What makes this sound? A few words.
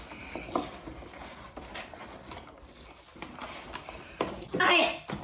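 voice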